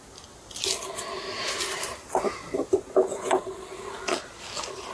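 Freshly sharpened knife blade cutting: a short hissing slice, then about half a dozen crisp crunching snaps over two seconds as the edge shaves wood.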